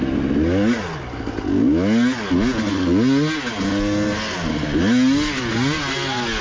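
Motorcycle engine revving up and down over and over, the pitch rising and falling about once a second as the throttle is opened and closed.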